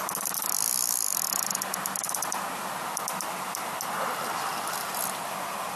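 Fishing reel clicking in fast runs with a high whirr between them, then a few single clicks, as a hooked barbel is played on a bent rod.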